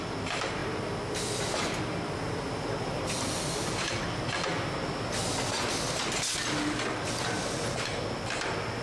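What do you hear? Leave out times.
Vertical form-fill-seal bagging machine running through its cycle.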